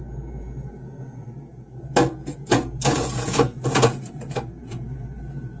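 A plastic ice-cube tray of frozen ice being handled and moved in a freezer compartment. A cluster of sharp plastic clicks and knocks comes between about two and four seconds in, with a brief scraping rattle in the middle, over a low steady hum.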